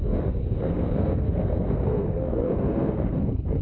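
Wind from paragliding flight buffeting an action camera's microphone: a loud, gusting low rumble that eases briefly near the end.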